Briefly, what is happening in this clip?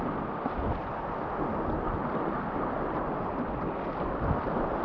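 Whitewater river at high flow rushing and churning around a kayak, heard close from the paddler's position, as a steady dense wash of water noise with uneven low rumbling thumps underneath.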